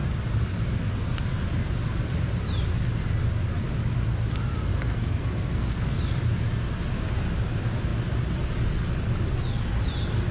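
Steady low rumble and hiss of outdoor street ambience, with a few short high chirps every few seconds.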